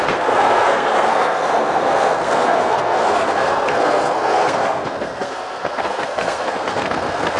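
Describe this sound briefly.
Passenger train rolling at speed, heard from inside a carriage.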